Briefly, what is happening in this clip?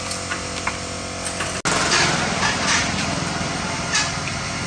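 Light clicks and knocks of metal parts being handled on an aluminium window frame, over a steady background hum.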